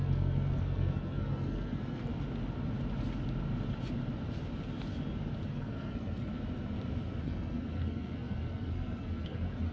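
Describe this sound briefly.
Engine and road noise heard from inside a moving vehicle's cabin: a steady low engine hum over tyre noise, its pitch shifting a little a few times.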